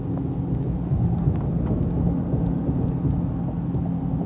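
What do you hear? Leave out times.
Steady low engine and road rumble inside a moving vehicle's cabin.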